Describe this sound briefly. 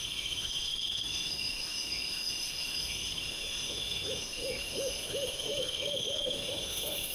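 Night insect chorus of crickets trilling in short repeated bursts.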